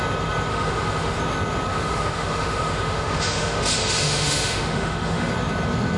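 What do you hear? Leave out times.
Freight train rolling slowly through a railroad crossing behind EMD SD59MX diesel locomotives: a steady rumble of engines and cars under a constant ringing tone from the crossing signal.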